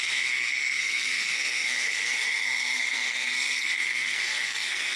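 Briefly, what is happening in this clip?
N gauge model locomotive running along the track, heard from aboard the train: a steady high-pitched whine from its motor and gearing over a rattling hiss of wheels on rail.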